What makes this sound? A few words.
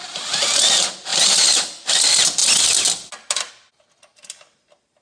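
power drill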